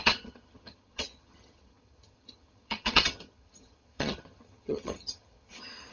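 Sharp metal clinks and knocks of a socket being tried on a chainsaw's flywheel nut and of hand tools handled on a workbench: several separate clicks at uneven intervals, the loudest about half a second and two and a half seconds in.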